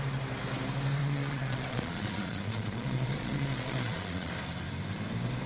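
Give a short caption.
Ride-on lawn tractor's engine running steadily at mowing speed as it mulches blackberry and scrub.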